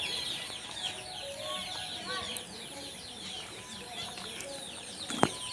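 Chickens clucking faintly and softly, under a steady chatter of many short, high chirps. One sharp click near the end.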